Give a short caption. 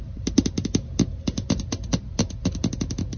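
Long fingernails tapping rapidly on the textured plastic dashboard of a Ford Mustang, a quick train of light clicks.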